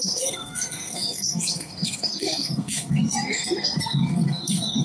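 Small birds chirping and twittering faintly: many short, high calls throughout. A low, indistinct murmur joins in during the second half.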